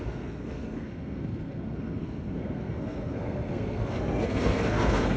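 Steel roller coaster train running along its track, a steady rushing noise that swells from about three and a half seconds in as the train comes through the loop.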